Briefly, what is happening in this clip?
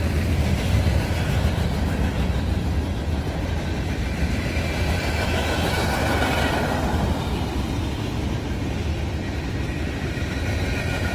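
Freight cars of a mixed freight train rolling past, their wheels making a loud, steady rumble on the rails.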